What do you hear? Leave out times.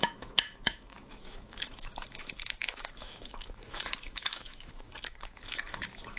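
Boiled half-incubated eggs (huozhuzi) being peeled by hand: a dense run of small crackles and ticks as the shell is broken and picked off, mixed with close biting and chewing.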